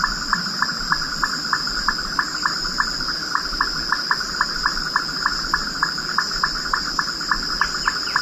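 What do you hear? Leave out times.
Insect chorus.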